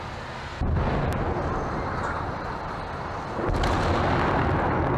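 Two heavy explosions, the first about a second in and the second about three seconds later, each a sudden blast that runs on into a long low rumble.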